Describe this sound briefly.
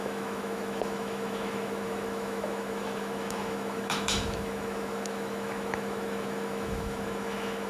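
Steady electrical hum and hiss from running equipment, with a few faint light clicks and taps as the phone is handled.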